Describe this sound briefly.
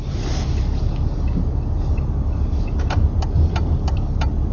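Car interior noise from the back seat: a steady low road and engine rumble.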